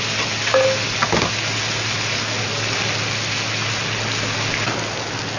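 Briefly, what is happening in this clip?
Okonomiyaki sizzling on a hot flat-top teppan griddle as sauce is brushed over it, a steady frying hiss.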